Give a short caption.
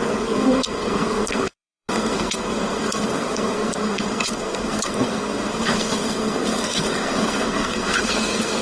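A swarm of wild honey bees buzzing, a steady droning hum.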